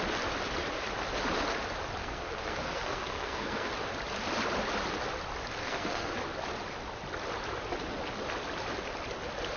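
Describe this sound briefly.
Steady rushing sound of flowing water, swelling and easing now and then.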